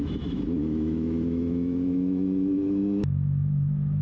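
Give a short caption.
Kawasaki Z900's inline-four engine pulling hard through the gears: its pitch climbs steadily in each gear and drops back at each upshift, several times over.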